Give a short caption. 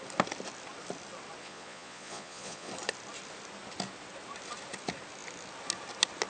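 Young Netherland Dwarf rabbit nibbling and gnawing a dried loofah sponge.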